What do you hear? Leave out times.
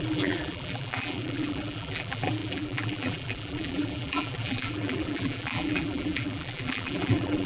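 Small lock pick working the pin stacks of a 6-pin ERA euro cylinder: light, irregular metallic clicks and ticks, more than a dozen, as pins are lifted and set under tension, with the lock in a false set.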